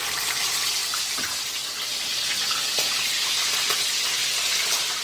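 Hot cooking oil sizzling in a frying pan: a steady hiss with scattered small pops.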